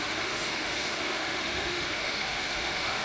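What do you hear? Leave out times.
Distant diesel locomotive engine running steadily as the train approaches, heard as a low even rumble.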